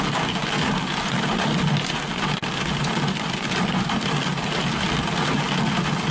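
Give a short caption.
Steady rain falling, with scattered drops ticking over an even hiss and a low steady rumble underneath.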